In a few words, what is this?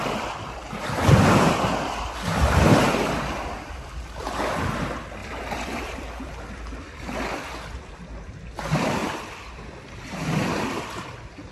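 lake waves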